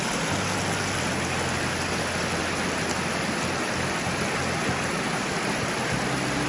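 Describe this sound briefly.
Shallow rocky creek flowing over a riffle: a steady rushing babble of water.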